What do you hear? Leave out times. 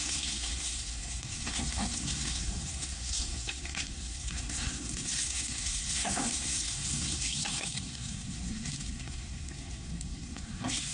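Eel pieces sizzling on a charcoal grill, a steady hiss, with scattered sharp clicks of metal tongs handling the pieces on the grate.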